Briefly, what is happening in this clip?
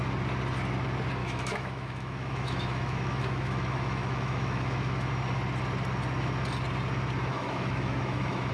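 Massey Ferguson tractor's diesel engine running steadily under load while pulling a plough through the ground.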